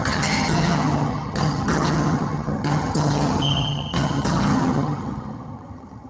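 A volleyball bounced again and again on a sports hall floor before a serve, each thud echoing in the hall, with a short referee's whistle blast about three and a half seconds in. The thuds die away near the end.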